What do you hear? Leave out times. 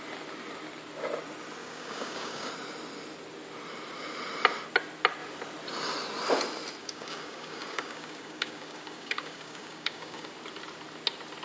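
Used Nissan R200 open differential turned slowly by hand on the bench.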